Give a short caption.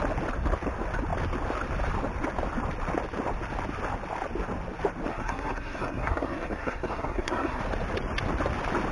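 Steady wind noise on a helmet-mounted camera's microphone, over the splashing of horses' hooves wading through shallow seawater.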